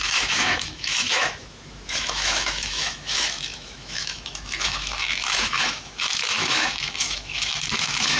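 Green leaf lettuce torn apart by hand, a run of crisp ripping and crunching sounds in short irregular bursts, with a quieter stretch in the middle.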